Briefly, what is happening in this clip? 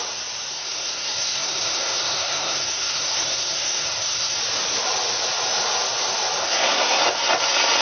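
Carbon arc gouging torch.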